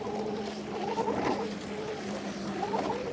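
Ather Rizta electric scooter's motor whining, its pitch wavering up and down as it climbs a loose gravel slope with skid control off and the rear wheel slipping; a single sharp click comes a little under one and a half seconds in.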